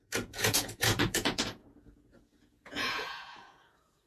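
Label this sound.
gunshot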